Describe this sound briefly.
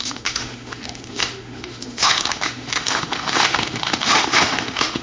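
Plastic foil wrapper of a hockey card pack being torn open and crinkled by hand as the cards are pulled out.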